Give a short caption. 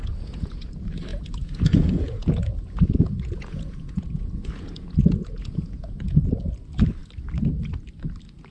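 Water sloshing and knocking against a kayak hull in irregular low thumps, with faint scattered clicks.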